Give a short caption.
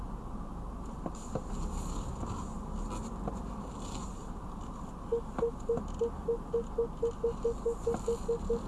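BMW's rear parking sensors beeping while reversing.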